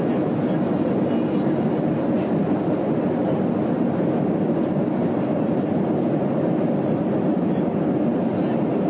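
Steady cabin noise of a Boeing 737-300 in flight at altitude: engine and airflow noise heard from inside the passenger cabin, an even, unbroken rush.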